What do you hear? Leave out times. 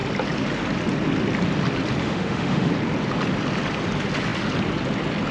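Steady low rumble of a boat under way, with water and wind noise on the microphone.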